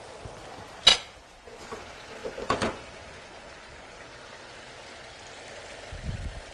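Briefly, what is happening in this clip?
Steaks frying in olive oil in a nonstick skillet, sizzling steadily as tomato sauce is ladled over them, with a ladle knocking and scraping against the pan and the pot now and then.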